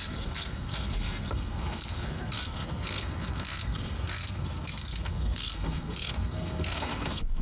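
Hand ratchet wrench clicking in short runs, about two strokes a second, as it runs in a bolt securing the drive shaft flange.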